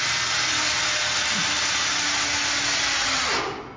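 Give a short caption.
Cordless drill-driver running steadily as it drives a self-tapping screw through a steel hanger bracket into a galvanized drywall profile.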